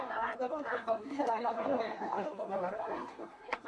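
A group of women talking and calling out over one another in lively chatter.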